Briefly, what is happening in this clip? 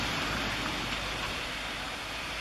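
Steady hiss of rain falling.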